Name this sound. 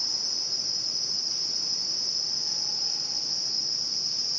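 insects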